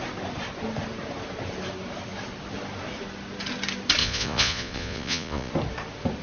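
Wide flat paintbrush scrubbing acrylic paint onto canvas in soft scraping strokes. About three and a half seconds in, sharp crinkling as the brush is worked in paint on a foil palette.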